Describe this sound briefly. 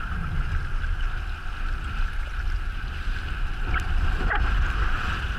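Wind buffeting the microphone over the steady rush of water along the hulls of a Hobie Tandem Island sailing trimaran under sail.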